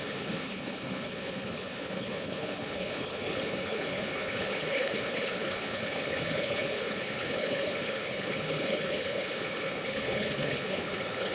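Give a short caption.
Pillar drill running steadily with its bit cutting through the friction lining of a truck clutch plate, a constant motor hum with a grinding, squealing edge.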